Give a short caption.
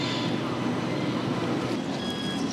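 Steady low engine-like hum over a background of noise.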